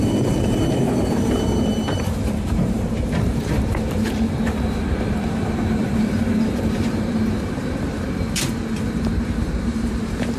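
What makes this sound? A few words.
train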